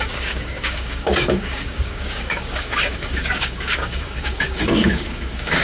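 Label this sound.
dishes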